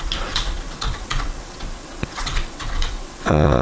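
Light computer keyboard typing: scattered soft key clicks as shortcuts are entered. Near the end, a brief steady hummed voice sound.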